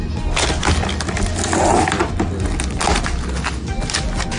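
Plastic cling wrap crinkling and crackling as it is stretched over a glass baking dish and pressed down around its edges, with one sharp crackle about three seconds in.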